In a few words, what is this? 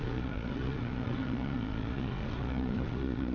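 dirt bike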